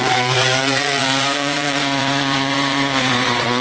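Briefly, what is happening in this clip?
Two-stroke dirt bike engine revving hard.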